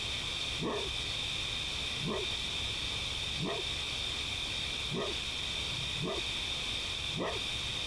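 Fox barking: six short single barks about a second to a second and a half apart, each sweeping upward in pitch, the first and last the loudest.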